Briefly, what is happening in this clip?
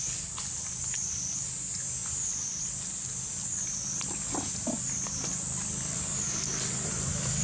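A steady high-pitched insect chorus drones throughout.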